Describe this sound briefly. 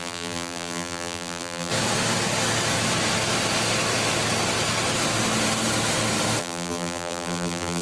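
Cessna 180 Skywagon's six-cylinder piston engine and propeller running steadily in flight, heard from inside the cabin with a wash of air noise.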